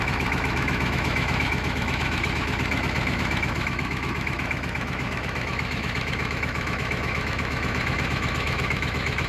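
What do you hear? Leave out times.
Single-cylinder diesel engine of a two-wheel power tiller running steadily as the tiller is driven slowly along a road.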